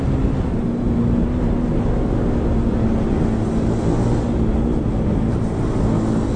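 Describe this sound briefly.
Yamaha 155 cc single-cylinder sportbike engine running at cruising revs on the move, its pitch rising and falling with the throttle, over steady wind rush on the microphone.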